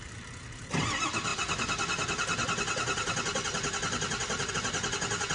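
Ford 6.0L Power Stroke V8 diesel being cranked by its starter, starting about half a second in: steady, evenly pulsing cranking that never catches. It is a crank-no-start with a bad high-pressure oil pump that builds almost no oil pressure.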